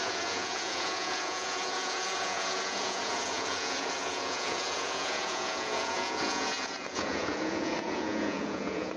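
A pack of World Superbike racing motorcycles going past at full throttle, many engines screaming together in one dense racket, early in the race with the field still bunched. The sound dips and thins about seven seconds in as the pack draws away.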